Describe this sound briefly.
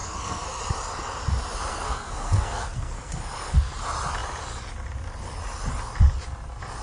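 Steam hissing from the Ariete 4164 Multi Steam System's cloth-covered hand nozzle as it is played over plush toys, in long spells with brief breaks. A few faint knocks are heard under it.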